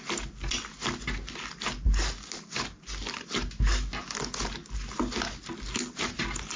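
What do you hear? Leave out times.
Hands squeezing, folding and kneading sticky slime: a dense, irregular run of small wet clicks, pops and crackles.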